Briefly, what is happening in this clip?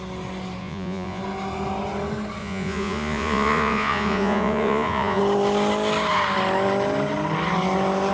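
Mercedes-Benz C-Class sedan drifting.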